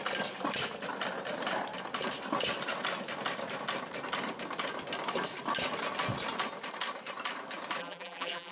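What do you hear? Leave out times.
1918 Baker Monitor 1¼ hp upright hit-and-miss pumping engine running.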